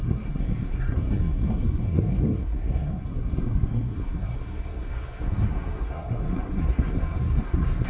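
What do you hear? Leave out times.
Class 66 diesel locomotive's EMD two-stroke V12 engine working lightly as it propels a single wagon at low speed.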